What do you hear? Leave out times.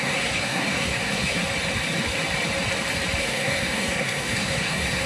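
Metal lathe running steadily under power, with a constant tone over the machine noise, while a boring bar cuts inside the bore of a spinning gear blank.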